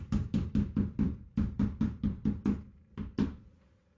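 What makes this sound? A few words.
rubber mallet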